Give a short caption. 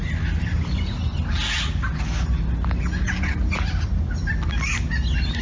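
Birds chirping here and there over a steady low rumble.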